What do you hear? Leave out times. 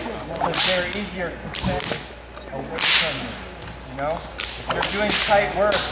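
Whips cracking again and again, a dozen or more sharp cracks at irregular intervals, as pops and angled cracks are practised.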